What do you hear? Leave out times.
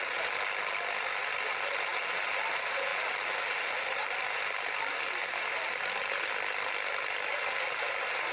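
CB radio receiver on channel 27 with the squelch open, giving a steady loud hiss of static. A weak, distant station's voice is faintly heard under the noise.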